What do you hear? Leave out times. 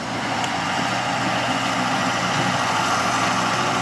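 A heavy vehicle's engine running steadily at low revs, its pitch shifting slightly now and then.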